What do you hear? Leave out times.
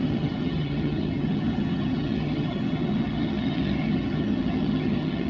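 Diesel railway engine running steadily: a low drone with engine tones that swells and eases slightly.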